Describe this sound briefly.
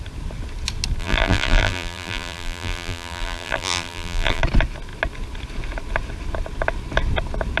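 A bicycle being ridden: irregular clicking and rattling knocks over a low rumble of wind and tyre noise.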